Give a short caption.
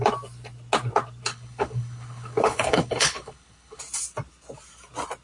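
Sheets of paper and a piece of craft foil being handled and laid down on a tabletop: scattered light taps and rustles.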